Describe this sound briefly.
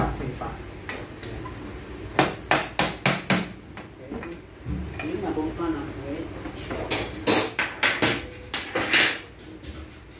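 Hammer blows and metal tool clinks on a transfer case housing as it is knocked loose and split apart.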